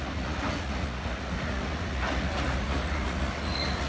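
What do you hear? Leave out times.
GMCU diesel-electric locomotive hauling a passenger train into the station. Its engine drone grows steadily louder as it approaches, with sharp clacks from the wheels passing over rail joints.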